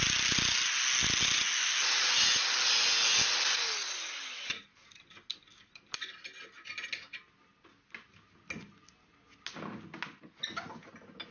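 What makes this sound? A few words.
metal filing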